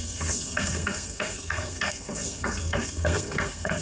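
Garlic being stirred in a little hot oil in a frying pan: short clicks about three times a second as the utensil moves in the pan, over a faint sizzle.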